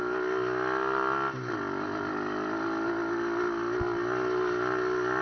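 KXD 125 cc pit bike engine running steadily at high revs while riding, the revs dipping briefly about one and a half seconds in and then picking up again. A single thump about four seconds in.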